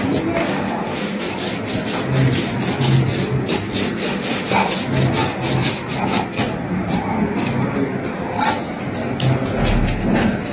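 Hands kneading and pressing a soft ball of naan dough on a rolling board: faint rubbing with a few light knocks.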